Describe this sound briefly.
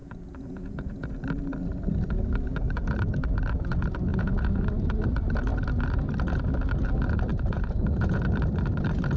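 Detroit Electric Rebel Wagon fat-tyre electric cargo bike riding over bumpy lawn: a steady rumble full of small rattling knocks.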